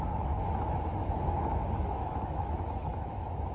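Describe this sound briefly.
Kita-Osaka Kyuko 9000 series electric train running at speed, heard from inside the driver's cab: a steady, even rumble of wheels on rail and running gear.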